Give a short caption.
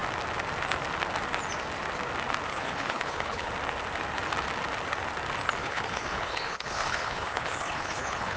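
Steady rain falling, with many small drops tapping on an open umbrella overhead.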